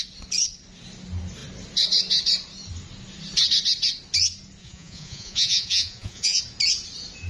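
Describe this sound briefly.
Male sunbird singing.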